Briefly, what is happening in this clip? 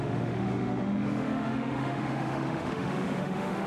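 A pack of racing saloon cars' engines revving hard through a corner, several overlapping engine notes rising and falling in pitch as the cars pass.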